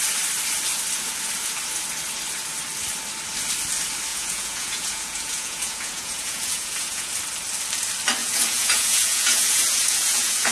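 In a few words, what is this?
frying food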